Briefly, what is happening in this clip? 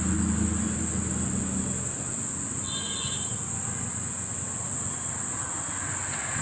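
Forest insects trilling steadily at a high pitch.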